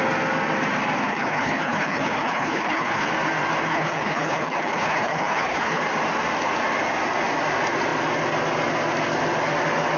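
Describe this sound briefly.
A long O-gauge model freight train of hoppers and boxcars rolling past on three-rail track: a steady rumble and clatter of metal wheels on rail, with a low steady hum underneath.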